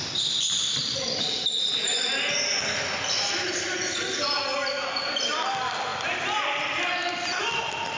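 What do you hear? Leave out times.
A basketball bouncing on a gym floor amid players' shouts and calls, echoing in a large hall.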